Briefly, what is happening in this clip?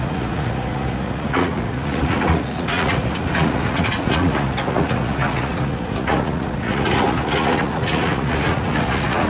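Hitachi Zaxis 135US excavator's diesel engine running steadily under working load, while its steel bucket scrapes and clanks through blasted rock. Rocks knock and clatter again and again as they are dug and dumped.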